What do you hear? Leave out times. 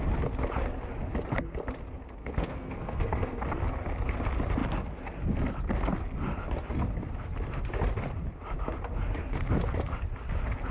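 Mountain bike riding fast down a dirt bike-park trail, heard close up: a constant rush of tyres on the ground with frequent rattles and knocks as the bike goes over bumps, rising and falling with the terrain, and wind on the microphone.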